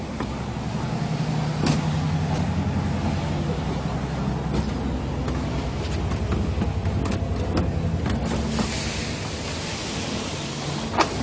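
Concrete mixer pump's engine running at a steady speed, with a few sharp knocks and a hiss lasting about two seconds near the end.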